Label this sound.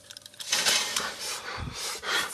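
breathing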